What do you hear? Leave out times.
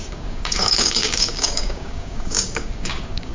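Light metallic jingling and clinking in short spells.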